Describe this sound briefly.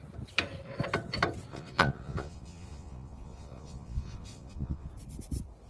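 Gloved fingers working anti-seize onto the splines of a Dana 30 front axle shaft in the steering knuckle.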